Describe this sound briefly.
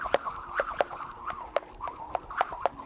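Cable speed rope skipped fast through double-unders, side swings and a cross.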